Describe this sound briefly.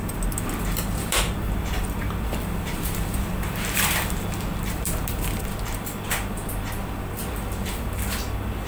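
A steady low electrical hum.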